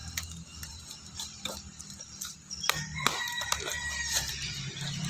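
Kitchen knife sawing through a taped cardboard box, with a series of sharp cracks and scrapes as the blade cuts and the cardboard flap is bent back. A rooster crows in the background about halfway through.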